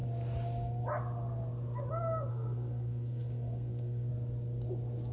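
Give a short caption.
A group of coyotes howling and yipping in wavering calls that rise and fall in pitch.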